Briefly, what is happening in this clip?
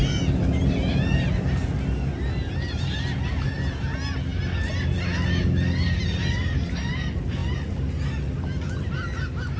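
A flock of gulls calling.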